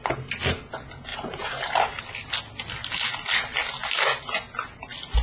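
Handling a trading-card box and its packaging: irregular rustles, crinkles and light taps as the box is opened and the cards are slid out.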